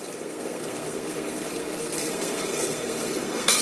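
Steady background noise of an okonomiyaki shop kitchen at the griddle, with a brief sharp clatter near the end.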